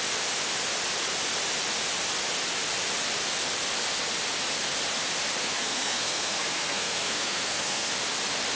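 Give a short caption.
Loud, steady rush of the Iguazú Falls: a great mass of water pouring over the cliff and crashing onto rocks.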